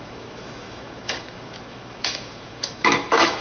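Hand Phillips screwdriver driving the small end-cap screws back into a plastic light-duty wireless tow light: sharp clicks about a second apart, then two louder metallic clinks with a short ring near the end.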